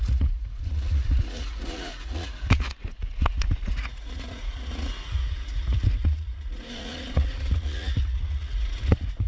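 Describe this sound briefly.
Youth motocross bikes racing on a dirt track, their engines revving up and dropping off in repeated swells as riders pass and shift, over a constant low rumble.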